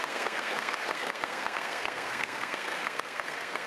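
A large concert audience applauding: dense, steady clapping.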